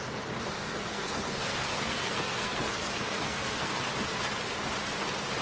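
Heavy rain pouring down in a steady hiss, a little louder about one and a half seconds in, cutting off suddenly near the end.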